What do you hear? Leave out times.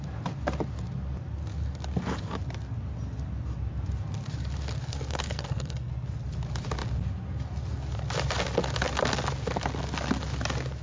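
Dry, bucket-moulded chunks of gritty dirt being crumbled and squeezed by hand: irregular crunching and crackling.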